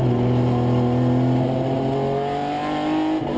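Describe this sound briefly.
Race-prepared 1972 Triumph GT6 straight-six engine at racing speed, heard from inside the cockpit. The note climbs and falls around the lap.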